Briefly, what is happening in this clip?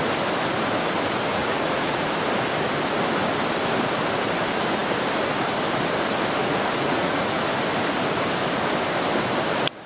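Fast-flowing mountain river rushing over stones: a loud, steady rush of water.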